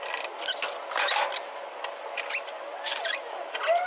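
Hand tools at work fitting screws into a thin plastic tail-light filler panel: small clicks and short squeaks as the screws are turned in, with one louder knock a little over a second in.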